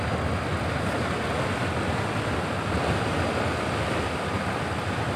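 Large passenger ship's engines and propellers churning the water as it manoeuvres away from the dock, a steady low rumble mixed with the wash of water.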